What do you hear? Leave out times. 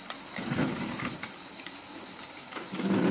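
Margarine being handled and scooped out of a plastic tub with a spoon.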